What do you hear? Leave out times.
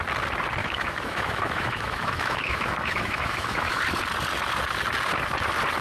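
Steady rush of wind and road noise heard from a moving motorcycle, mixed with the running engines of nearby motorbikes.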